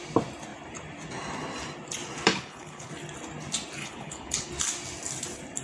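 Close wet chewing and mouth sounds of someone eating a fried moringa patty by hand, with a few sharp clicks scattered through.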